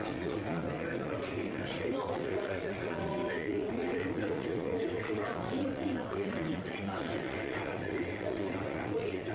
eating at Da Vittorios
sittting at Da Vittorios restaurant, a small hole-in-the-wall near piazza cosimato, and enjoying the food and conversation